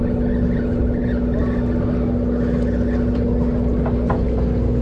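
Charter fishing boat's engine running steadily with a constant hum, with two faint ticks about four seconds in.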